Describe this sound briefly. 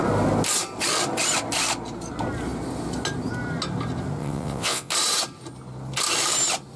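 Hand tools at work on a car's front suspension.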